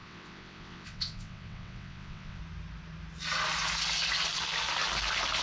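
A whole cleaned tilapia frying in hot sesame oil in a frying pan. Loud sizzling starts suddenly a little past halfway through, as the fish goes into the oil, and keeps on steadily.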